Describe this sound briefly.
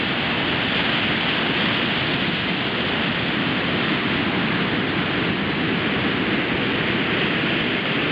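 Ocean surf breaking and washing up a sandy beach: a steady rushing noise with no let-up.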